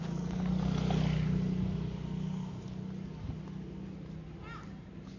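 Motorcycle engine running as it rides up and passes close by. It grows to its loudest about one to one and a half seconds in, then fades away.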